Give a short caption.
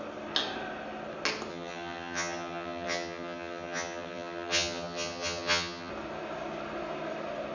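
A thin flexible strip being handled and flexed, giving a string of sharp clicks and snaps.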